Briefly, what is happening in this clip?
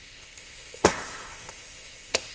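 Dry bamboo burning in a bonfire, popping with sharp, loud bangs at irregular intervals as the sealed hollow sections of the canes burst in the heat, over a steady crackle and hiss from the fire.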